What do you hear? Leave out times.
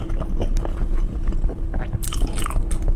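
Close-miked chewing and wet mouth sounds of someone eating boiled eggs.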